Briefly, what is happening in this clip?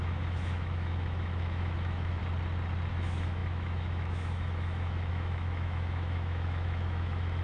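Heavy diesel truck engine running steadily and loudly.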